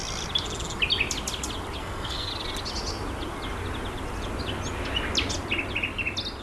Piste cyclable, Seyssel, France - Premier rossignol
A la sortie de Seyssel sur la piste cyclable près du Rhône arrêt pour écouter mon premier rossignol de l'année.
17 April, 17:15